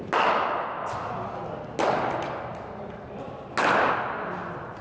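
Three sharp knocks of a cricket ball being struck, roughly 1.7 seconds apart, the first and loudest just after a delivery. Each rings on with a long echo in a large indoor hall.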